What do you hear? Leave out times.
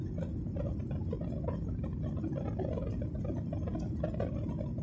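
Steady low rumble of jet airliner cabin noise in flight, from the engines and the air rushing past the fuselage, heard at a window seat. Faint scattered crackles ride on top.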